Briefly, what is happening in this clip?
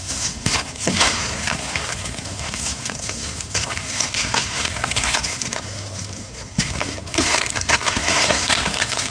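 Soaked red clay slab crumbled by hand: irregular gritty crackling and crunching with sharp snaps, as wet crumbs and lumps drop into a basin of foamy water.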